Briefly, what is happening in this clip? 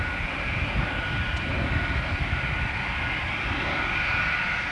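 Jet engines of English Electric Lightnings, Rolls-Royce Avon turbojets, running on the runway: a steady high whine over a low rumble.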